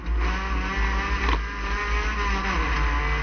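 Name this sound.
race car engine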